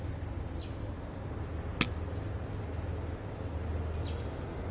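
Steady low rumble of distant airport and road traffic, with a few faint high chirps and a single sharp click about two seconds in.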